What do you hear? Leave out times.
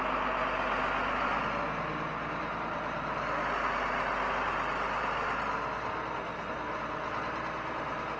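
1989 John Deere 4955 tractor's six-cylinder turbo diesel engine idling steadily, growing a little louder and softer a few times.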